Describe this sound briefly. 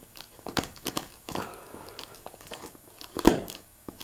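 Scissors cutting and picking at clear plastic packing tape on a cardboard box, with irregular crinkles, crackles and snips.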